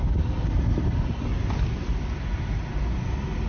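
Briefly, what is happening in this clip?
Car cabin noise while driving: a steady low rumble of engine and tyres on the road, heard from inside the car.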